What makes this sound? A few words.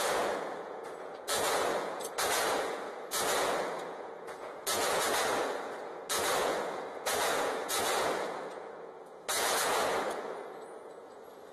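pistol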